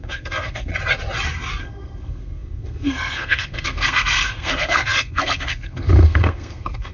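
Plastic tip of a glitter-glue bottle scratching and rubbing across paper as glue is drawn on in squiggles, in two stretches, the second louder. A dull thump comes about five and a half seconds in.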